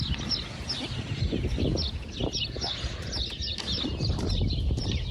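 Small birds chirping, many short high calls repeating over a low rumble.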